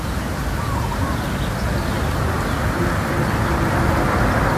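Steady low outdoor rumble, growing slightly louder toward the end, with a few faint bird calls.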